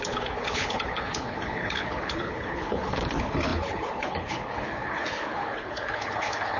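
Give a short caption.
Handling noise from a hand-held phone being carried: scattered clicks, knocks and rubbing.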